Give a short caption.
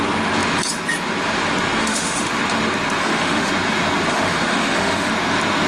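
Steady rushing noise with a low hum.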